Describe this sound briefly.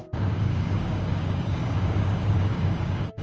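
Cleaver chopping on a wooden chopping board.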